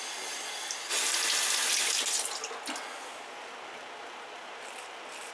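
A sink tap runs briefly, starting about half a second in and stopping about a second and a half later. After it, a few faint short scrapes of a shavette blade across lathered neck stubble.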